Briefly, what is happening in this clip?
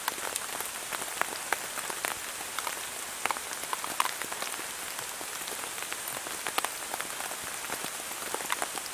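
Steady rain falling on a tarp shelter and the forest around it, with individual drops ticking sharply.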